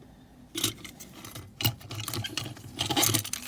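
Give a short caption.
Small die-cast metal toy trucks clicking and clinking as they are picked up, turned over and held together in the hands.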